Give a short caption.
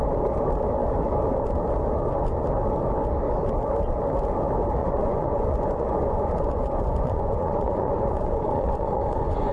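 Steady rush of wind over a bike-mounted camera's microphone, mixed with road-bike tyres rolling on wet tarmac, at an even level throughout.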